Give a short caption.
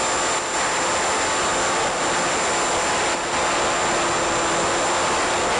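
Electric motor and propeller of a 1.5 m Eagle Wing RC flying wing in flight: a steady whine made of several tones over a rush of air noise.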